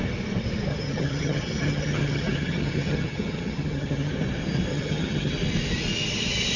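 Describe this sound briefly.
Night sleeper train passing slowly, a UIC-Z driving trailer in front and an E403 electric locomotive pushing at the rear. The coaches' wheels rumble and clatter over the rail joints, growing steadily louder.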